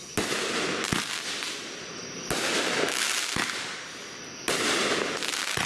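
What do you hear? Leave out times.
A 200-gram consumer fireworks repeater cake firing its shots one after another.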